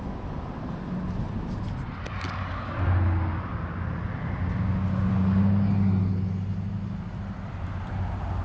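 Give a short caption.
A motor vehicle passing at low speed.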